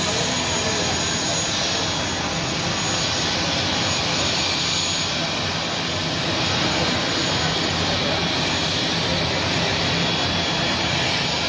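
Small business jet's engines running steadily, a loud even rush with a faint thin high whine over it.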